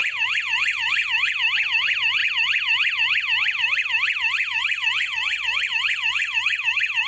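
Wireless Wi-Fi strobe siren of a Smart Life (Tuya) security alarm kit sounding its alarm: a loud, fast warbling wail sweeping up and down in pitch about four times a second. It has been triggered by opening the door sensor while the system is armed.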